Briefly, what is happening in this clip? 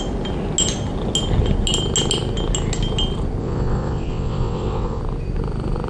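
Domestic cat purring steadily.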